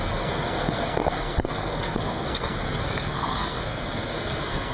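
Steady rushing of moving water, with a few faint clicks and knocks.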